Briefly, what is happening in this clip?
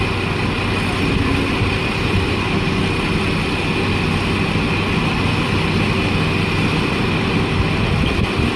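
Class 172 Turbostar diesel multiple unit idling at the platform: a steady diesel engine hum with a constant high whine above it and a couple of faint knocks.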